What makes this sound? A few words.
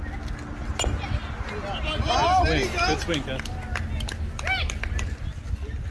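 baseball bat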